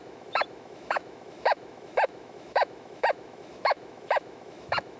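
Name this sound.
metal detector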